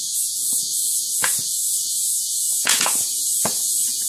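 Sharp clicks and crackles of a plastic PET bottle being pierced and cut with a small knife, a few isolated ones with the loudest cluster about three seconds in, over a steady high hiss.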